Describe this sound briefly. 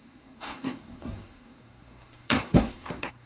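Cardboard box thumping and scraping as cats jump into it and scramble about inside.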